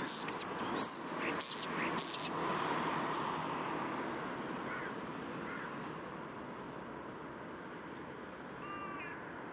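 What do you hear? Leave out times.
Common starling singing.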